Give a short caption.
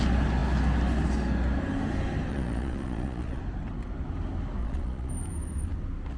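Road traffic: a city bus and cars driving past on a wide street, a steady rumble of engines and tyres.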